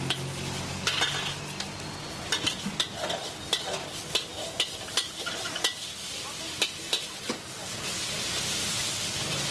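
Char kway teow stir-frying in a large blackened wok over high heat. A metal wok spatula scrapes and strikes the wok again and again, with many sharp clacks over a steady sizzle. The sizzle swells brighter near the end.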